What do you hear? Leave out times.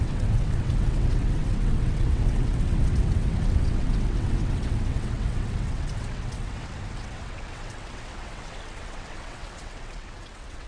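Steady heavy rain.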